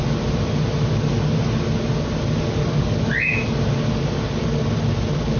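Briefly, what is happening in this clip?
Steady low hum of room background noise.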